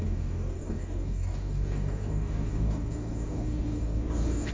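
Steady low rumble of a vehicle's engine and road noise, heard from inside the cabin while driving; a faint steady engine tone comes in about halfway through.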